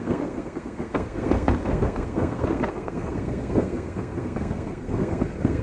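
Wind buffeting the microphone in uneven gusts over a steady rush of wind and sea, on the open deck of a ship under way.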